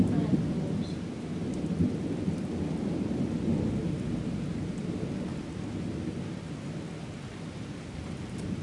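Thunder rumbling, loudest at the start and slowly dying away, over steady heavy rain.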